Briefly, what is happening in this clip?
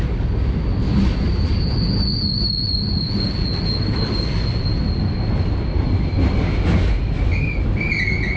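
A freight train of hopper cars rumbling and clattering past close alongside on the next track, heard from a moving passenger train. Steel wheels squeal high several times.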